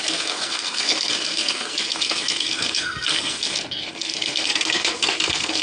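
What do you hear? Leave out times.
Battery-powered Little Live Pets toy mouse running in its plastic track set, its small motor and wheels making a steady, fast rattling clatter.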